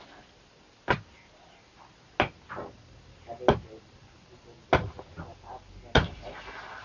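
Heavy digging hoe chopping into hard soil, five strikes about 1.3 seconds apart. The last strike pierces a buried water pipe, and a steady hiss of water spraying out begins right after it.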